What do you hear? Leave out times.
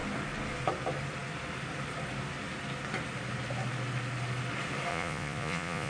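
Hilsa curry sizzling softly in an aluminium pot while a plastic slotted spatula stirs and lifts the fish pieces, with a few light knocks of the spatula against the pot.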